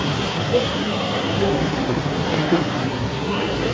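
Steady background noise with no distinct events, with faint high steady tones in the first half.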